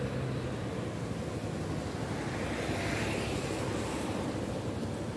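Road noise from a vehicle driving on a wet street: a steady low engine and road rumble, with a hiss that swells and fades about three seconds in.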